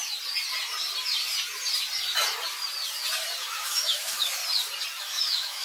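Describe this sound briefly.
A dense chorus of small birds chirping, many short high chirps overlapping without a break, with a couple of sharp clicks and a few brief low sounds.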